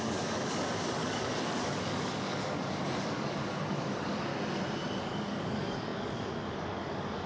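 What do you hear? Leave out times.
Four-engine Airbus A340 jet airliner passing low overhead on landing approach with gear down: a steady jet roar that swells to its loudest as the plane goes over.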